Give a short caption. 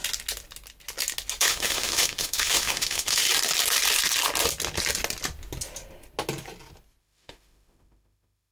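Foil booster-pack wrapper crinkling and tearing as it is ripped open by hand.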